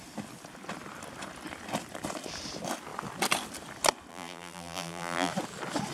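Irregular crunching footsteps and knocks on loose volcanic rock and sulfur crust, over a steady hiss of fumes from the sulfur vents.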